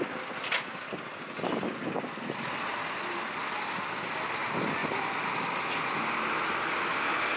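Heavy diesel lorries, a Volvo eight-wheel tipper and a Renault tractor unit, driving slowly past one after another with engines running steadily. A brief hiss sounds about half a second in.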